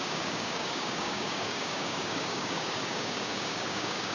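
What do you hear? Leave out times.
Waterfall rushing steadily, a constant roar of falling water.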